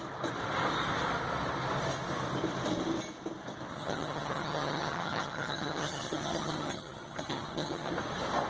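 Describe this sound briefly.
Loaded grain-train covered hopper cars rolling past: a steady rumble and clatter of steel wheels on rail.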